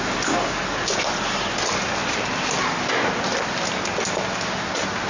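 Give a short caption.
Irregular knocks and clicks from someone walking with a handheld camera, over a faint steady hum.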